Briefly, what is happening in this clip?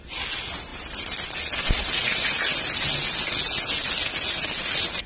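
Panch phoron whole spice seeds dropped into hot mustard oil in a kadhai, the tempering stage.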